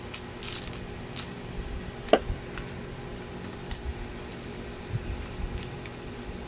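Small plastic Lego pieces clicking and clattering now and then as they are picked from a loose pile and handled, with the sharpest click about two seconds in.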